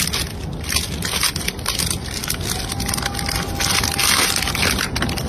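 Plastic snack wrapper crinkling and crackling as a macaque handles it at its mouth: a run of sharp, irregular crackles.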